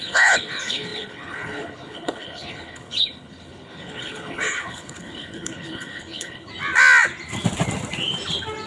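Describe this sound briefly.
House crows cawing.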